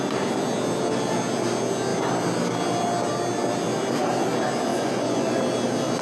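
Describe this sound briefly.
Steady background hum of a large airport terminal hall.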